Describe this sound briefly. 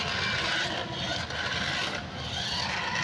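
Small toy remote-control car's electric motor and gears whirring and its wheels scraping on a tiled floor, rising and falling in spurts as it is driven back and forth.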